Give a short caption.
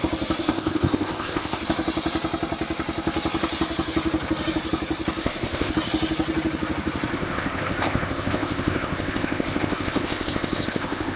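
Portable circular sawmill driven by a 28-horsepower diesel engine, running steadily under load while the blade rips planks from a log.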